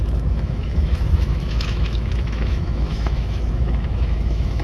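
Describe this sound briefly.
Steady low rumble of a passenger train running on the rails, heard inside the carriage, with a few brief clicks and knocks.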